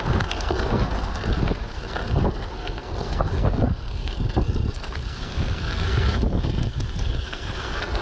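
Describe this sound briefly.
Wind buffeting an action camera's microphone over the rolling noise and jolts of a Giant TCX gravel bike riding a dirt trail.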